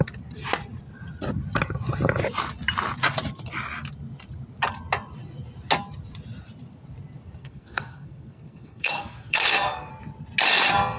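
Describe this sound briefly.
Scattered metallic clicks and clinks of tools being handled.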